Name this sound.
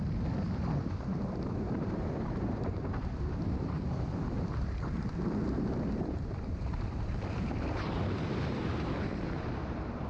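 wind noise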